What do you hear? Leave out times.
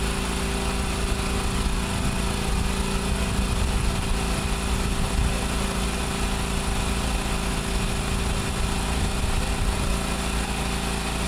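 Kawasaki FB460V engine of a Scag 36-inch walk-behind mower running steadily through a custom exhaust pipe routed down to the mower deck.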